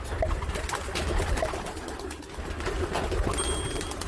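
Racing pigeons cooing, with two clear short calls in the first two seconds over a steady low rumble; a brief thin high tone sounds near the end.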